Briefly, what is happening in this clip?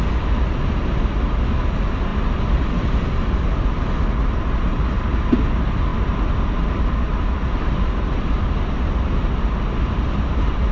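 Steady road and engine noise of a car driving, a continuous low rumble with tyre hiss and no changes.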